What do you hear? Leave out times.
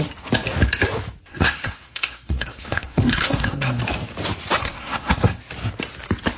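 Folded carbon-steel trench shovel knocking and clacking against the tabletop as it is worked in and out of its nylon carry pouch, with irregular sharp clicks and fabric rustling.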